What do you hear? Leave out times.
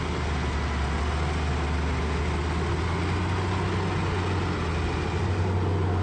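Diesel engine of heavy earthmoving machinery running steadily with a low drone that dips in pitch a couple of times as the load changes.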